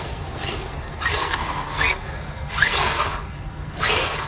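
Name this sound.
RC car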